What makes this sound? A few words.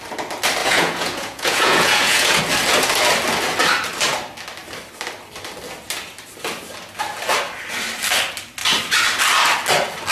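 balloon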